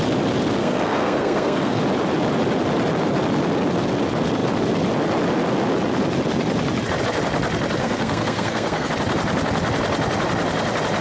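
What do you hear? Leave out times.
Military helicopter heard from inside the cabin: steady engine whine over the dense noise of the rotor, with the blades' rapid, even beat. The sound shifts abruptly a few times, at cuts between shots.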